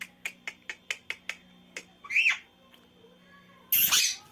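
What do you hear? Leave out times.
Indian ringneck parakeets calling.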